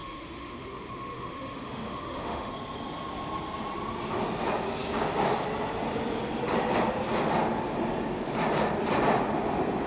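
Los Angeles Metro B Line subway train pulling out and gathering speed: its motor whine rises in pitch, the wheels squeal briefly about four and a half seconds in, and the clatter of wheels on the rails grows louder as the cars pass, with a sharp clack at the end.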